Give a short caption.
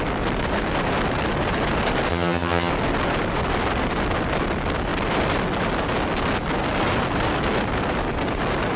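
Steady, loud rush of wind and road noise inside a car moving at highway speed, with wind buffeting the microphone.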